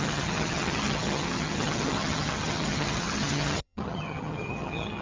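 Steady, even outdoor hiss that cuts off abruptly about four seconds in. It is followed by quieter outdoor ambience with a faint, thin high tone.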